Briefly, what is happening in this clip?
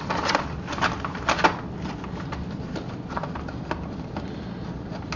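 Small cardboard model-train boxes and HO scale freight cars being handled.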